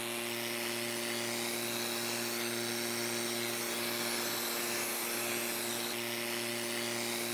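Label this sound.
air compressor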